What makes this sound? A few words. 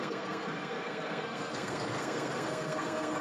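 metal lathe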